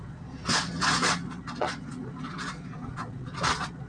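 A handful of short, irregular crinkling and clicking sounds, hands handling some small object or packaging, loudest twice, near the start and near the end.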